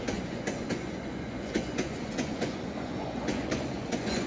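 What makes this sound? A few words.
freight train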